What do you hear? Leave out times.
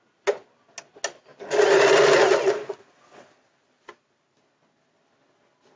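Domestic electric sewing machine stitching a sleeve seam in short runs.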